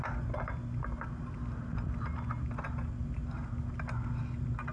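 Light metallic clicks and rattles of a steel C-clamp being turned by hand to tighten it against an engine's water pump pulley. There is a quick cluster of clicks in the first second, then scattered single clicks.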